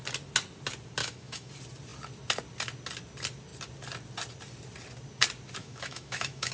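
A tarot deck being shuffled overhand by hand: short, irregular card clicks and slaps, over a faint steady low hum.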